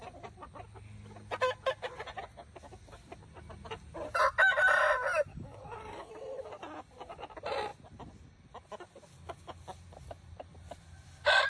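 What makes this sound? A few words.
rooster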